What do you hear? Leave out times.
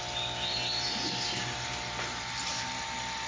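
Aquarium equipment humming steadily with water bubbling in the tank.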